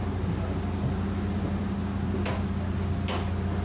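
Footsteps on the metal treads of an aircraft boarding stair, two sharp knocks less than a second apart, over a steady low machine drone.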